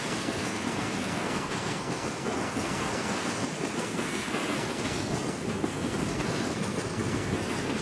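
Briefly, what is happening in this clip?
Intermodal freight train's double-stack container cars and trailer flatcars rolling past steadily, a continuous rumble of wheels on rail with faint scattered clicks.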